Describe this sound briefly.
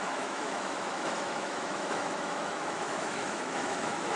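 Steady road and wind noise of a moving car, heard from inside it, rising and falling a little with speed.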